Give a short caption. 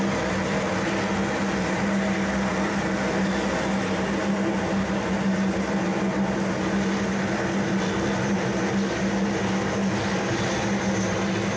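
ATR 72 twin turboprop engines and propellers running with a steady drone made of several even tones.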